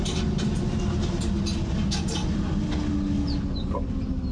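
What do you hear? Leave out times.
LG 9 kg Direct Drive front-load washing machine running, a steady low rumble from the turning drum with a motor whine that slides slowly down in pitch as the drum slows. A few faint knocks come from the drum.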